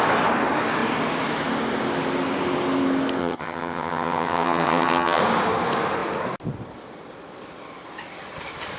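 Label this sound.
car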